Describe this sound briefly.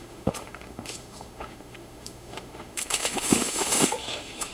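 Close-up mouth sounds of eating chow mein noodles: wet clicks and chewing throughout.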